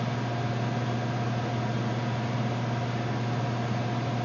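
Steady machine hum: a constant low tone with a few fainter tones above it and a light hiss, unchanging throughout.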